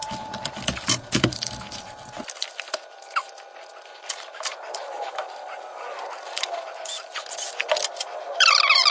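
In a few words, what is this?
hand tools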